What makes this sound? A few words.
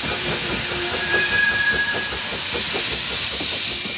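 steam locomotive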